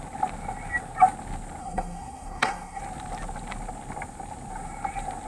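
Mountain bike rolling on a wet paved road, heard through an action camera: a steady rumble of tyres and wind with irregular sharp clicks and rattles from the bike over bumps, the sharpest a little over a second in and again past two and a half seconds.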